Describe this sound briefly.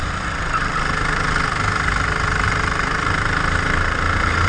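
Racing kart engine running steadily under way, heard through a helmet-mounted GoPro in its waterproof housing, mixed with a constant rush of wind noise.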